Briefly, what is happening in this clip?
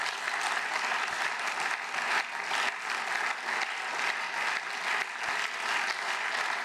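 Applause from many members of a parliament, a dense, steady clatter of clapping hands.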